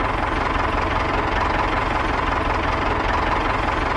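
Tractor engine idling steadily, with a rapid, even low pulsing.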